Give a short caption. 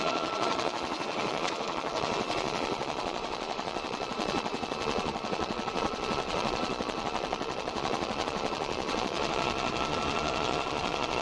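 Bell 47 helicopter in flight, heard from inside the cabin: the piston engine and main rotor run steadily with rapid, even beating, and a steady high whine runs through it.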